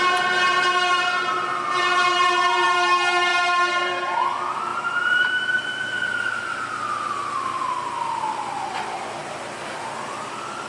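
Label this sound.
siren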